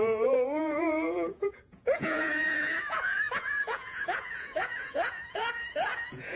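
Laughter: a wobbling laugh, a short break about one and a half seconds in, then a long run of quick repeated laughs.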